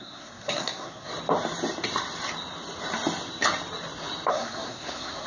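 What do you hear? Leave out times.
Stiff maida-and-rava dough being kneaded by hand in a stainless steel bowl.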